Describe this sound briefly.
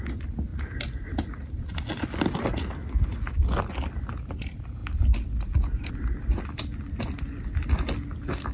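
Footsteps crunching and scuffing on a rocky, gravelly dirt trail, in irregular faint crunches over a low rumble.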